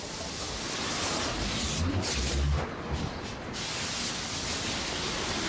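Wind on the microphone of a moving body-worn camera: a steady rushing hiss, with a louder low buffeting rumble about two and a half seconds in.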